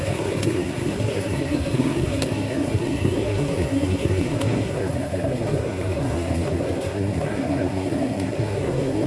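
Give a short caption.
High-pressure gas wok burner running with a steady low roar under a wok of stir-fried greens and gravy, with a few light clinks of a metal ladle and spatula against the wok.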